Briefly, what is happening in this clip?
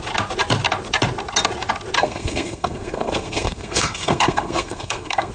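Small irregular metal clicks and taps of a 9/16 wrench working the adjustable alternator bar in short strokes, turning the turnbuckle to push the alternator out and tighten the belt.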